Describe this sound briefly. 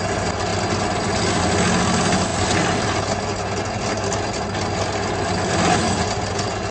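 Benchtop drill press running, its bit boring into a wooden former, a steady motor hum with drilling noise.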